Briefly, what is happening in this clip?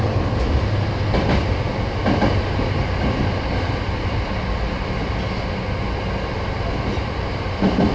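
Nose Electric Railway 7200-series electric train running along the line, heard from on board.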